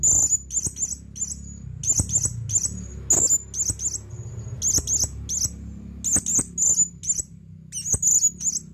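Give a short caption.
Male blue-crowned hanging parrot (serindit) calling.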